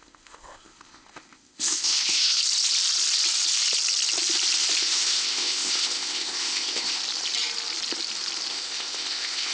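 Sliced red onions tipped into hot oil in an aluminium pot, sizzling loudly from about one and a half seconds in and going on steadily as they are stirred with a spoon.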